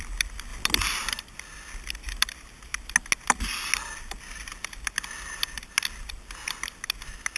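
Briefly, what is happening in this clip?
Ice axe picks and crampon points striking into waterfall ice.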